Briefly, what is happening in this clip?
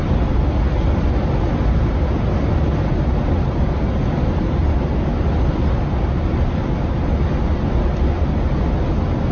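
Mercedes-Benz Travego coach cruising at motorway speed, heard inside the cabin at the front: a steady low drone of engine and road noise that never changes.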